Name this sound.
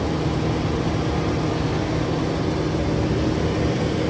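combine harvester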